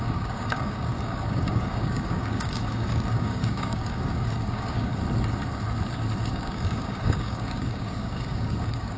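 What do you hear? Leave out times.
Riding noise from a bicycle on wet pavement, picked up by a handlebar-mounted GoPro Hero 2: a steady low rumble of wind and rolling tyres, with a few sharp knocks along the way.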